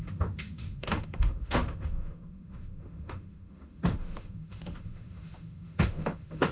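Wooden shutters on a yacht's cabin window being worked by hand, giving a string of light wooden clicks and knocks at uneven intervals over a steady low rumble.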